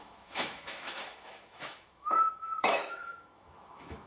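Kitchen handling sounds: wrapping rustles and dishes or cutlery clatter in short strokes, then a sharp ringing clink. A short, steady high tone sounds just before the clink.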